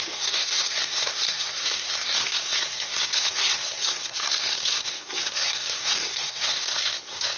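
Parchment paper rustling and crinkling as a steam iron is slid back and forth over it, pressing a crumpled cardboard box flat underneath, in short irregular strokes.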